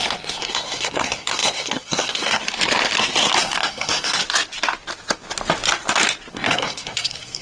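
Toy blister pack being torn open by hand: the clear plastic blister and cardboard backing card crinkle and tear in irregular crackles.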